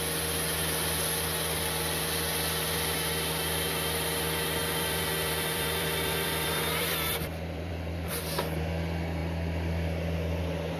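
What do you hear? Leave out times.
Skid steer engine running steadily while its grapple saw attachment handles a log, with a few knocks.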